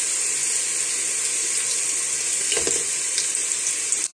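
Hot oil sizzling steadily around sliced onions deep-fried until brown and crisp in a pot, with a couple of light clicks from the metal skimmer working among them. The sizzling cuts off abruptly near the end.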